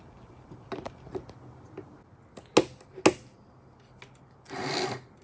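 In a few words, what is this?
car horn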